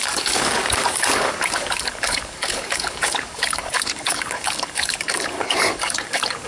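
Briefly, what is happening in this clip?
Sighthounds lapping water from a bowl: quick, irregular wet laps and splashes.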